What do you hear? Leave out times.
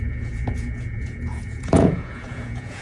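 Paper envelope pages of a cash-budgeting binder being turned and handled.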